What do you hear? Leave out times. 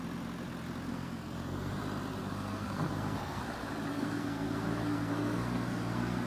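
JCB 3DX backhoe loader's diesel engine running under load as the machine grades soil with its front bucket. The engine note is steady for long stretches.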